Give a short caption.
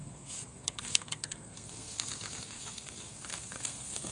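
Aerosol spray paint can hissing in long sprays with a crackly sputter, starting and stopping several times.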